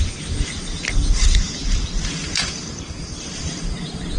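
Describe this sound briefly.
Handling of a spinning rod and reel.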